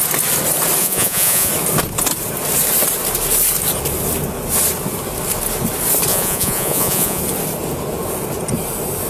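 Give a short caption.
Steady rushing of wind and falling snow on a body-worn camera's microphone, with clothing rustle, while walking to a patrol car in a snowstorm.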